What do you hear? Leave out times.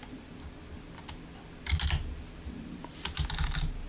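Typing on a computer keyboard: quick runs of keystrokes in short bursts with pauses between them.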